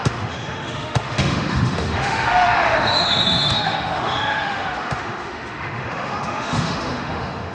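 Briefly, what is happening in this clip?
Volleyball gym ambience in a large echoing hall: indistinct voices of players and onlookers, with a volleyball bouncing on the court floor and a few sharp hits.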